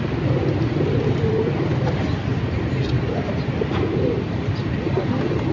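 A flock of feral pigeons cooing steadily.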